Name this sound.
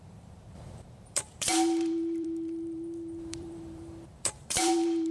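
air rifle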